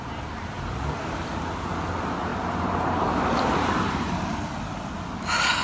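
Road traffic: a vehicle passing, its tyre and engine noise swelling to a peak about three and a half seconds in and then fading, over a low steady rumble.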